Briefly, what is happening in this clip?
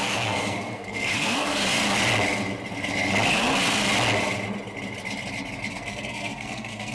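1969 Dodge Coronet Super Bee's 493 cubic inch V8 (a bored-out 440 with Six-Pack carburetors and a hotter camshaft) running through its exhaust.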